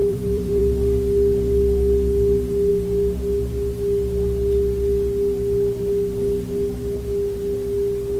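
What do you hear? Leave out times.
A steady, pure humming tone with fainter lower tones beneath it, slowly fading: a sustained drone from the ride cymbal and looper.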